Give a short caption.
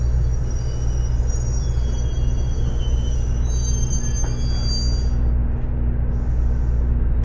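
811 series electric train running, heard from inside the car.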